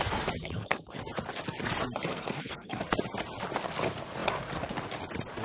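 Palio horses' hooves clopping irregularly on the packed-earth track as they walk, over the steady noise of a large crowd.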